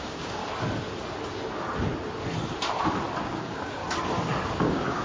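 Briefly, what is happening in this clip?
Bowling alley din: balls rolling and pins clattering on the lanes.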